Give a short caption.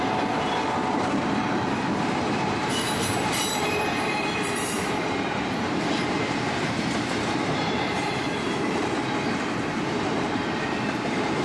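Freight train cars rolling past close by: a steady loud rumble of steel wheels on rail, with clicks over rail joints and a faint thin wheel squeal now and then.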